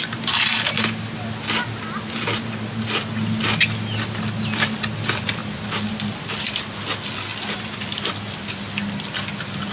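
A person eating: crunchy bites and chewing with scattered small clicks, over a steady low hum.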